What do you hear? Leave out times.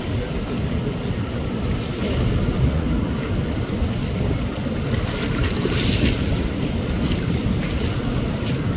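Wind buffeting the microphone: a steady, gusting low rumble with no clear tone.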